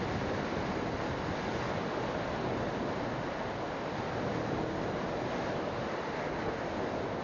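Steady wind rush buffeting the microphone of a motorcycle rider travelling at road speed.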